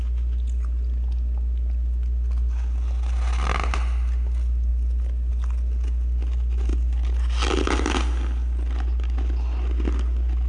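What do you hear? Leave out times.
Packed freezer frost crunching as it is bitten and chewed: a handful of loud, spread-out crunches.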